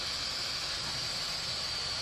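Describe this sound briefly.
Brazing torch burning steadily on a copper refrigerant line joint: a continuous hiss with a steady high whistle over it.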